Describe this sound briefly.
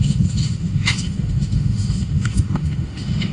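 A macaque chewing a banana close by: scattered wet clicks and smacks over a steady low rumble.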